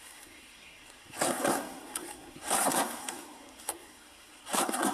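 Hand-held jab-type fertiliser applicator being worked into the soil: three pairs of sharp metallic clacks with a brief ring after each, as its dispensing mechanism snaps open and shut with each jab and lift.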